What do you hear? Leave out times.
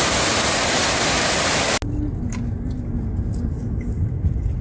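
Låtefossen waterfall and its river rushing over boulders, a steady, even rush of water.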